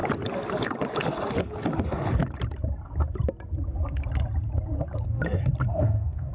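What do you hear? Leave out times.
Muffled low rumble and sloshing of water heard through a submerged camera.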